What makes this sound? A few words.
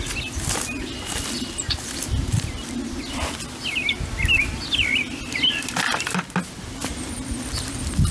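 hand cultivator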